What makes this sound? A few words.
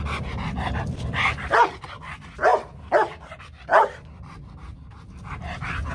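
dog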